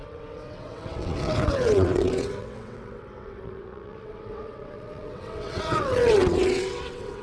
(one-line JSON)
{"title": "Silverstone Circuit, Towcester, UK - British Motorcycle Grand Prix 2018 ... moto two ...", "date": "2018-08-25 10:55:00", "description": "British Motorcycle Grand Prix 2018 ... moto two ... free practic three ... maggotts ... lvalier mics clipped to sandwich box ...", "latitude": "52.07", "longitude": "-1.01", "altitude": "156", "timezone": "Europe/London"}